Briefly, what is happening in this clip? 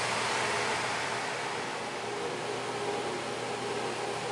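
Lennox atmospheric gas furnace running.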